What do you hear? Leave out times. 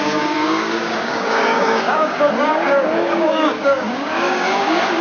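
Drift cars' engines revving up and down hard, with tyres squealing and skidding as two cars slide sideways in tandem through a corner in clouds of tyre smoke.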